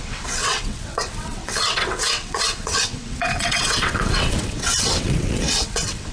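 Metal spatula scraping and stirring wheat flour round a stainless-steel kadai, in irregular strokes of metal on metal, as the flour is roasted in oil.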